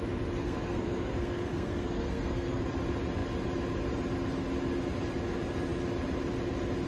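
Ship's engine-room machinery running steadily: a constant mechanical hum with a couple of steady low tones over a broad rumble.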